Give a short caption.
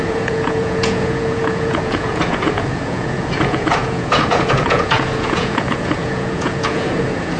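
Scattered light clicks and taps as a cat plays with a feather wand toy on a cat tree: claws and paws on the sisal post and wooden platforms.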